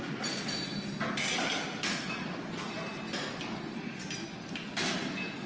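Metal clanks and knocks from gym equipment: a few sharp strikes at irregular intervals, the loudest about five seconds in, over a steady hiss of room noise.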